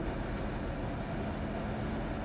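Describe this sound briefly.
Light metro car running on elevated track, heard from the front of the car: a steady rumble of wheels on rail.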